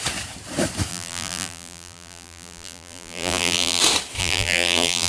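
Dry weeds and brush rustling and crackling as a bird dog pushes through thick cover. The rustling starts faint, stops for a moment, then grows louder from about three seconds in.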